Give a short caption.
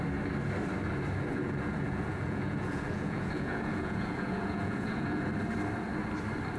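Underwater recording of ship traffic noise, the kind whales hear constantly, played over loudspeakers in a room: a steady low rumble with a faint steady hum.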